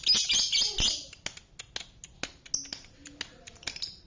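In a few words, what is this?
lovebird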